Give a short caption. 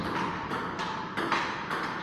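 Table tennis rallies.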